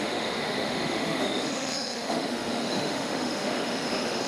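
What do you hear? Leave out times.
London Underground S7 Stock Circle/District line train pulling into an underground platform.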